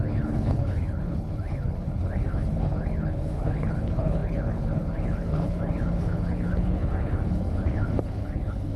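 City bus engine and road noise: a steady, heavy low rumble while driving. Over it, a faint rising-and-falling chirp repeats about every two-thirds of a second.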